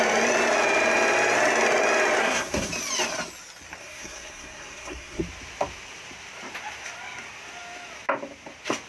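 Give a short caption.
Electric drill with a hole saw cutting a round hole through the side of a wooden speaker cabinet. A couple of short spurts come first.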